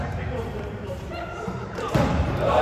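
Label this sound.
volleyball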